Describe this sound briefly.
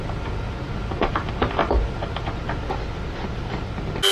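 A few light clicks of wires and connectors being handled.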